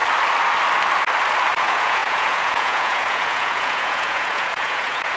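Audience applauding, a steady patter of many hands that eases off slightly toward the end.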